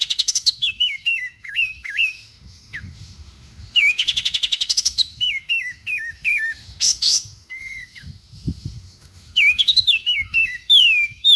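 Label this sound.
bulbul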